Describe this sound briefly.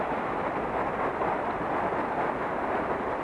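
Steady rush of flowing river current, an even hiss with no pauses.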